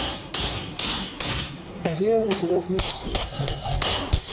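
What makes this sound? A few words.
hammer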